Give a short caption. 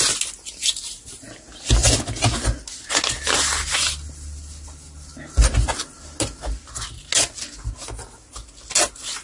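Paper being torn by hand in a series of short rips to make straight torn edges, with rustling of the paper between them and a couple of low thumps on the table.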